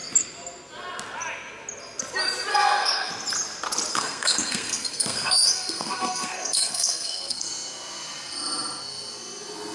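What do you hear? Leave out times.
A basketball bouncing on a hardwood gym floor during a game, with sharp high shoe squeaks and players' voices echoing in the hall.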